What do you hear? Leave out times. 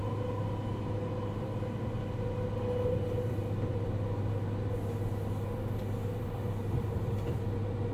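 Inside the motor car of a JR 189-series electric train (MoHa 189-20) running at a steady speed: a steady hum from its MT54 DC traction motors and gearing over the noise of wheels on rails.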